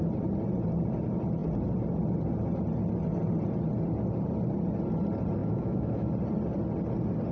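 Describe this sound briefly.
Car cruising at a steady speed on an expressway: engine and tyre noise as a steady low hum that does not change.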